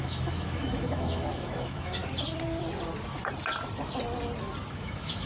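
Hens clucking in the background with small birds chirping, and two sharp clicks in quick succession about three seconds in.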